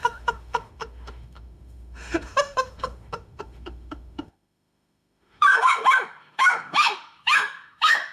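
A small dog barking about six times in quick succession, each bark short and falling in pitch, in the second half. Before that, a run of quieter rapid short sounds.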